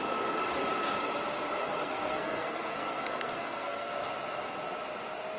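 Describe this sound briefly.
Hyundai Rotem HRCS2 Intercity+ electric train pulling away, with a steady high whine from its electric traction equipment and a lower whine that slowly rises in pitch as it gathers speed. The sound fades as the train leaves, with a few light clicks from the wheels.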